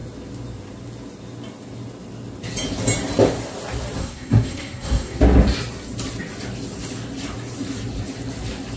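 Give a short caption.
Kitchen tap running.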